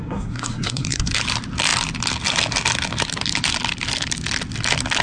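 Foil wrapper of a sealed 1993 Topps basketball card pack crinkling as fingers grip and pull at it, trying to open it; the crinkling gets denser about one and a half seconds in.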